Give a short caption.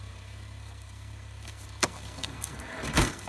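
Talbot Express camper van's engine idling steadily.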